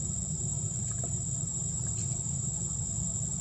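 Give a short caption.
Insects droning in a steady, high-pitched tone over a low rumble of outdoor ambience.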